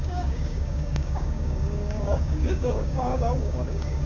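Motorcycle engine idling with a low, steady rumble, with faint voices talking over it.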